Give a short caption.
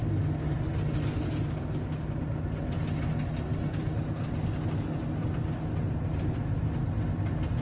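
Mack R-model truck's diesel engine running steadily under way, heard from inside the cab, with frequent clicks and rattles from the cab and tyres on a dirt road.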